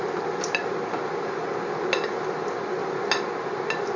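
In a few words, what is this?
simmering sauce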